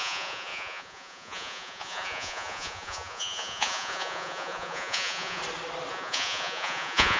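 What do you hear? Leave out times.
Table tennis rally.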